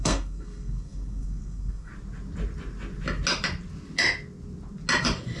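A knife clinking against a pewter plate while an orange is cut on it: a few sharp, separate clinks, the loudest a little past three and a half seconds in.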